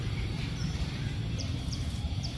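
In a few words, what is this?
bird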